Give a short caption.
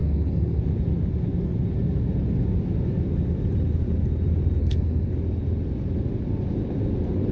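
Jet airliner's turbofan engines at takeoff thrust, heard from inside the cabin over the wing: a loud, steady roar as the plane rolls down the runway and lifts off.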